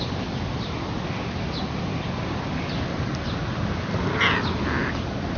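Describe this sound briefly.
Steady outdoor background hiss with scattered faint, high bird chirps.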